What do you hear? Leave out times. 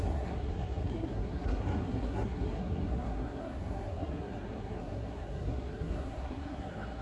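TTC T1 subway car heard from inside, running through the tunnel with a dense low rumble that slowly dies away as the train slows for a station.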